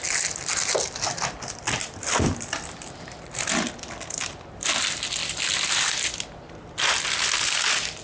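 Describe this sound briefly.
Clear plastic bag over a monitor crinkling in repeated bursts as it is pulled back and handled.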